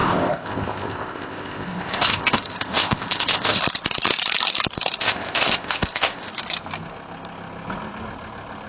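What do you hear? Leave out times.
A car engine idling and its tyre rolling slowly on gravel, with several loud bursts of cracking and crunching as the tyre crushes plastic objects such as a corded desk telephone and a computer keyboard.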